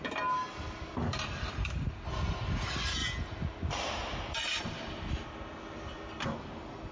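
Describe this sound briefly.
A sheet-metal press brake bending steel strip: a steady machine hum with several sharp metal clanks at irregular intervals as the steel is handled and pressed in the die.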